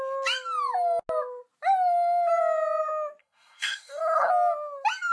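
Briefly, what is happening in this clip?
Poodle howling in a run of about five drawn-out howls, each gliding up and down in pitch with short breaks between them. The dog is howling along in answer to its owner's singing.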